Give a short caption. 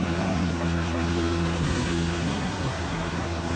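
Rotem Silverliner V electric multiple-unit commuter train pulling away from the station: a steady electric hum with a low drone beneath it.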